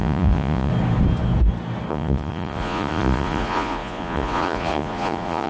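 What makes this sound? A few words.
fiberglass cloth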